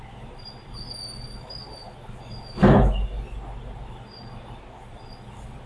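A single sharp knock about two and a half seconds in, the loudest sound, over a faint low hum, with a few faint high-pitched chirps around it.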